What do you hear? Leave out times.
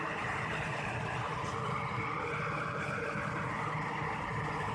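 The turbocharged Nissan diesel engine of a 125 kVA generator set running at a steady speed.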